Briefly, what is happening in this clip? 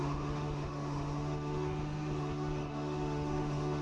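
Motorcycle engine running steadily as the bike is ridden.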